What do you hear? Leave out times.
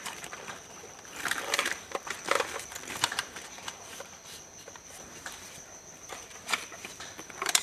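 Scattered clicks, taps and short rustles as an air conditioner control board and its wiring are handled and moved about.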